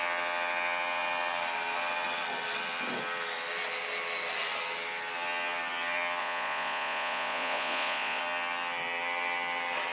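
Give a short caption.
Electric hair clippers buzzing steadily as they shave through long hair down to the scalp.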